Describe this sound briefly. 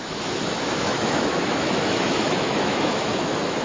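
Ocean surf breaking and washing up a sandy beach.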